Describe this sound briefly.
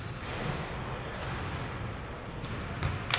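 Basketball bouncing on a hardwood gym floor, with a few short high squeaks of sneakers on the court, over a steady low hum of a large hall.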